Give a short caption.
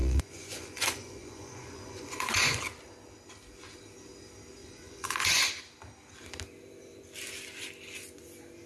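Scattered knocks and clicks from handling chard stems on a plastic cutting board.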